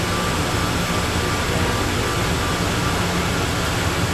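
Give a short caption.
Atlanta airport Plane Train car, an automated people mover, humming and rumbling inside the car as it slows to a stop at a tunnel station.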